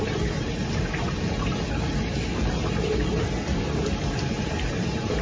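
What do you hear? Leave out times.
Bathroom sink tap running steadily while the face is rinsed under it with splashing water.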